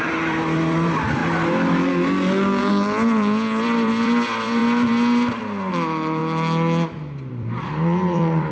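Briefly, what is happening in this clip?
Citroen Saxo rally car's engine revving hard, its pitch climbing and falling repeatedly as it accelerates, lifts off and changes gear, with tyres squealing through the tight turns of an asphalt sprint course.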